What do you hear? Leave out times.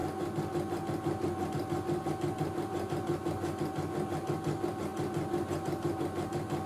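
CNY E900 computerized embroidery machine stitching a design: a rapid, even run of needle strokes under a steady motor hum.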